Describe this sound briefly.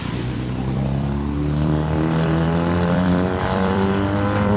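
Mazda RX-7's 13B two-rotor rotary engine at a drag strip.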